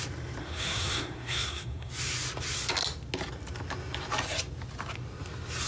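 A folded paper towel rubbed back and forth over freshly glued fabric on a hardback book cover, a soft rustling scrub in several strokes, with one sharp tap about two and a half seconds in as the book is handled.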